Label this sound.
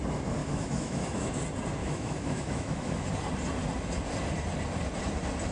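freight train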